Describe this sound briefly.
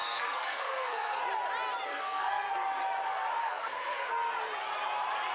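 Football crowd in the stands: many voices talking and cheering at once.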